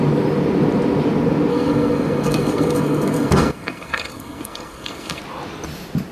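A steady low hum that stops at one loud, sharp knock a little past the middle. After it come faint scattered clicks and scrapes of bread and cutlery on a plate.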